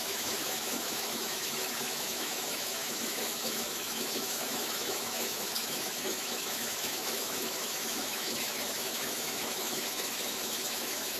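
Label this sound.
running water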